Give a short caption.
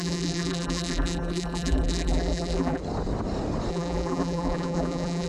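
Mountain bike descending fast on a dirt trail: wind rushing over the microphone and knobby tyres rumbling on the dirt.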